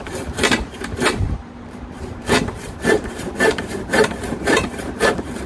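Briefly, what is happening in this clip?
Crosscut hand saw cutting across a 2x4.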